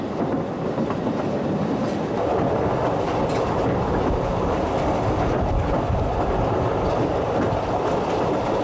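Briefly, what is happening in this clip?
Narrow-gauge steam train running, heard from the carriage: a loud steady rumble with clickety-clack of the wheels over the rail joints.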